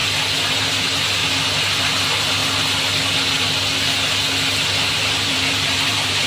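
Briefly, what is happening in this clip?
Whole squid frying in hot oil in a pan, a steady sizzle, with a faint low hum underneath.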